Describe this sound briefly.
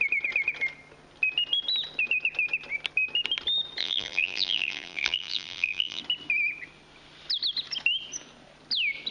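Antique French Bontems singing-bird automaton: its bellows-blown piston whistle plays repeated warbled birdsong phrases of rising chirps, trills and falling glides.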